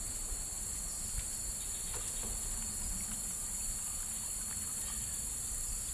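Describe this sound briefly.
A steady high insect chorus of crickets over a low rumble.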